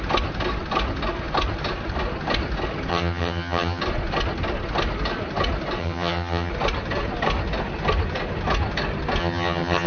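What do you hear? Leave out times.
Old tractor engine running at a steady idle, with an even, rapid knocking beat.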